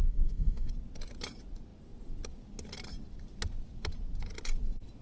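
Narrow trenching spade chopping and scraping into stony clay soil: a run of short, sharp chops and gritty scrapes with metallic clinks, about two a second, after a low heavy thud at the start.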